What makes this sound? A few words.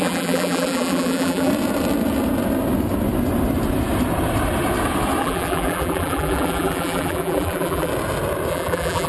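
jet aircraft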